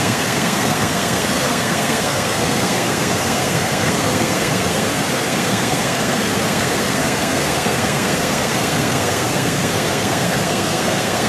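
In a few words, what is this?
waterfall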